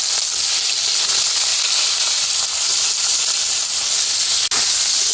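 Chopped onions sizzling in hot mustard oil in a kadai, a steady frying hiss that breaks off for an instant near the end.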